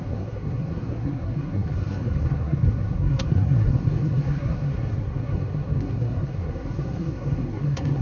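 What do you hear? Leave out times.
Car cabin noise while driving: a steady low engine and tyre rumble, rising and falling gently with speed.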